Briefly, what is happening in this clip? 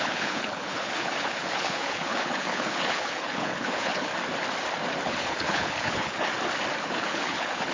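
Mud Volcano hot spring: grey acidic mud boiling and churning in its pool while steam pours from the vent in the cavern wall. The noise is a steady rush with small irregular surges.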